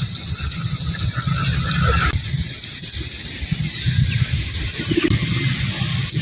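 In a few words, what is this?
animal chirping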